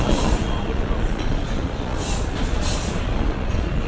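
Airport terminal cafe ambience: a steady low rumble with indistinct background voices and a few short bursts of high hiss.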